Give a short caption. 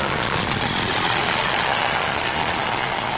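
Class 37 diesel-electric locomotive with its English Electric V12 diesel engine passing at speed, hauling a test coach.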